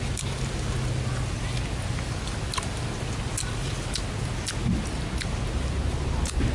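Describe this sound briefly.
A person eating grilled sausage close to the microphone.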